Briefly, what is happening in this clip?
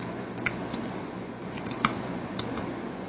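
Computer keyboard being typed on: irregular, scattered keystroke clicks as code is entered.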